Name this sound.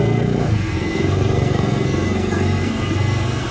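motorcycle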